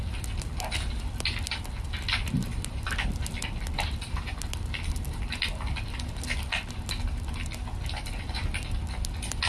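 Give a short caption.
Wood fire in a fireplace crackling: irregular sharp pops and snaps over a low steady rumble.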